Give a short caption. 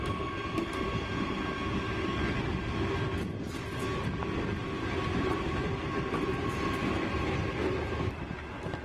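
Adelaide Metro 4000 class electric multiple unit passing close by: wheels rumbling on the rails under a steady high electric whine, with a few clicks.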